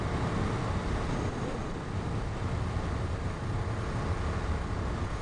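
Ducati Monster 937's V-twin engine running at a steady cruising speed, mixed with heavy wind rush on the microphone.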